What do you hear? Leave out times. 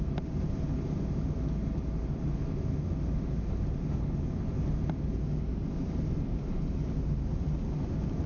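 Steady low cabin rumble of a Boeing 777-200ER taxiing, with engine and airframe noise heard from inside the passenger cabin.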